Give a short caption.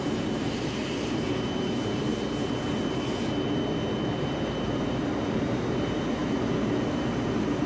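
ShopSabre 4896 CNC router cutting a melamine-faced particleboard sheet: a loud, steady machine noise with a high spindle whine.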